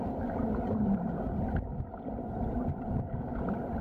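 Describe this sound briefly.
Swimming-pool sound recorded underwater: a muffled churning rumble of moving water from a swimmer's stroke and kick, over a steady droning hum.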